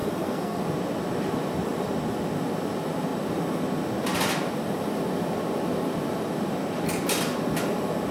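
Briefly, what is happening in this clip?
Steady roar of a glassblowing studio's gas-fired glory hole and ventilation.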